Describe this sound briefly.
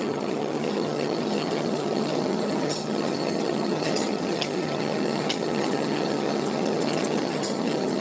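A steady, loud mechanical rumble of workshop machinery, with a rapid scatter of light clicks and clatter running through it.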